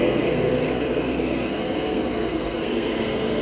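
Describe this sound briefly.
Diesel engine of a Terex truck-mounted crane running steadily during a lift of a heavy section of tree.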